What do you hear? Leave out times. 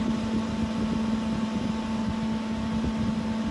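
Cooling fan of a Karl Storz 600 endoscopy flash generator running with a steady hum and whir.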